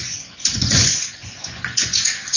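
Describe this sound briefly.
Typing on a computer keyboard: sharp key clicks in short, irregular runs.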